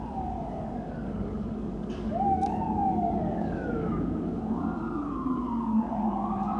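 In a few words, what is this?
fire truck siren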